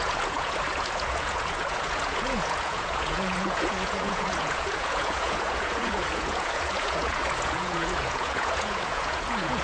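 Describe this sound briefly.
Steady, even rushing of water.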